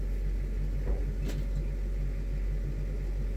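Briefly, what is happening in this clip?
Steady low engine rumble heard from inside a car cabin on a car ferry.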